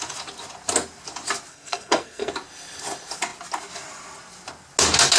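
Scattered clicks and knocks of hard plastic parts on a Bruder CAT D11 toy bulldozer being handled and worked loose with a screwdriver during disassembly, with a louder burst of clatter about four and a half seconds in.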